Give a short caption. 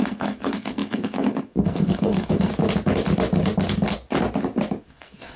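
Small plastic taps and clicks from diamond painting, with resin drills and tools being handled.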